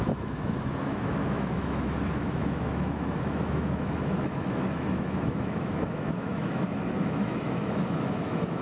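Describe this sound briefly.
Passenger train coaches rolling through a station: a steady rumble of wheels on the rails.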